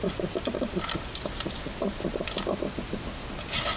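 Wild European hedgehog feeding at a dish right by the camera: quick rhythmic mouth sounds, about seven a second, in two runs with a pause between, with a few sharper clicks among them.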